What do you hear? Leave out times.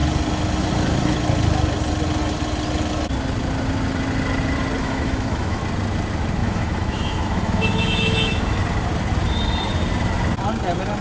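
Car engine idling steadily.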